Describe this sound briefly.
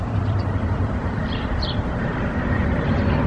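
Outdoor ambience: a steady low rumble, with faint short bird chirps now and then.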